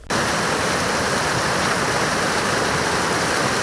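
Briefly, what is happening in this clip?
A small waterfall splashing over boulders, a steady loud rush of water.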